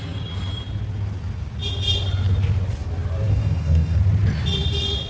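A motor vehicle's engine rumbling close by, swelling louder in the middle. Two short high tones sound about two and a half seconds apart over it.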